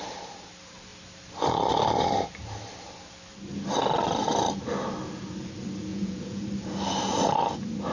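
A man snoring: three snores about two and a half seconds apart, the last the loudest, ending in a sharp peak.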